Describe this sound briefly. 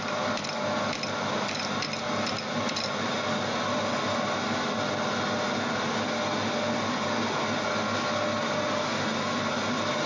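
Milling machine end mill taking a facing cut on small metal parts clamped in a vise, a steady metal-cutting sound. The cut takes 1.6 mm off each face.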